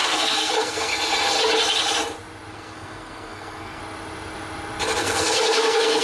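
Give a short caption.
Hollowing tool cutting inside a spinning Alumilite cast-resin globe on a lathe: a steady scraping hiss that comes in three long stretches.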